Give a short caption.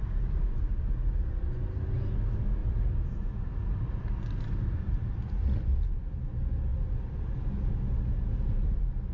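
Steady low rumble of a car driving at low speed, heard from inside the cabin: engine and tyres on the road.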